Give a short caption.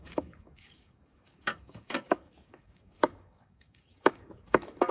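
Knife chopping on a cutting board.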